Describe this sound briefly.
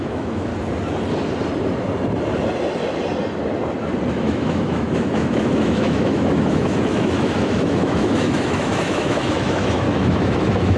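Double-stack intermodal train's well cars rolling past close by: a loud, steady rumble of steel wheels on rail.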